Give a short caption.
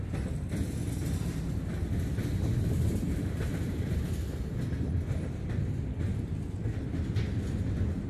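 Freight train cars rolling past: a steady rumble of steel wheels on rail with repeated clickety-clack clicks and knocks from the wheels crossing the track.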